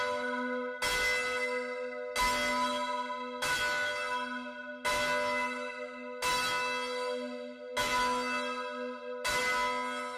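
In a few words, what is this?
church bell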